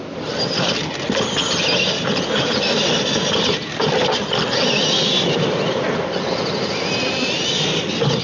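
Radio-controlled monster trucks racing on a dirt track: electric drive motors whining, rising and falling in pitch as they accelerate and ease off. Sharp knocks and clatters come as the trucks hit ramps and land, the loudest a cluster about three and a half to four and a half seconds in.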